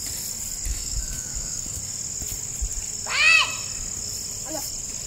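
Crickets chirring steadily in a high, even drone. About three and a half seconds in comes one short call whose pitch arches up and then down.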